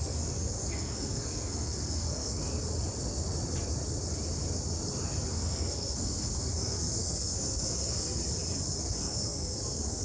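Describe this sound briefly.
Background insects calling.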